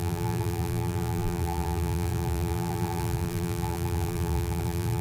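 A steady low hum with a few fainter steady tones above it, unchanging throughout.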